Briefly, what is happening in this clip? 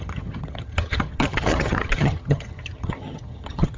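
Close-miked eating.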